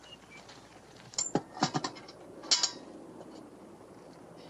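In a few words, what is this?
metal clinks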